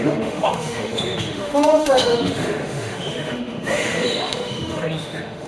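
A celluloid-type table tennis ball clicking a few times as it bounces and is struck on bat and table, under indistinct voices in the hall.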